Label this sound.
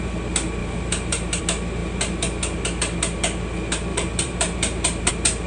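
knife cutting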